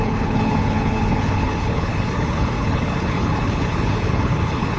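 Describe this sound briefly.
Scania G 560 truck running while its JOAB L24A hooklift is worked, with a steady hydraulic whine that comes and goes in three stretches as the hook arm moves.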